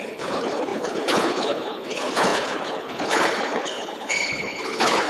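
Squash rally: the ball cracking off racquets and the walls, four sharp hits about a second apart, with a short squeak of a court shoe on the wooden floor just before the last hit.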